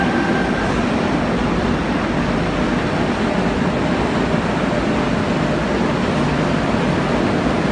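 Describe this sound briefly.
A double-deck electric suburban train pulls out of an underground station platform.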